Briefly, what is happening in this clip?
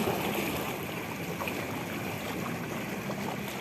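Small sea waves lapping and trickling, with a few faint ticks.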